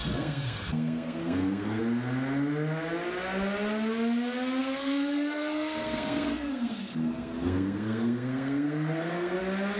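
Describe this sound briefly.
Triumph Street Triple's three-cylinder engine on a dynamometer run.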